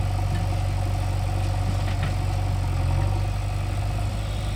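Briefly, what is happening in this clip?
Diesel engines of a JCB 3DX backhoe loader and a Mahindra tractor running close together, a steady low drone.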